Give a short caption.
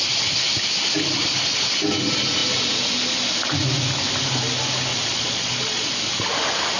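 Steady, sizzling high hiss of a midsummer cicada chorus with a fine pulsing texture, and a few faint low sloshes of water now and then.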